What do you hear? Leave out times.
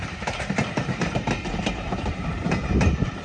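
Steam train passing close by: the locomotive and its coaches rumble past, wheels clicking over the rail joints.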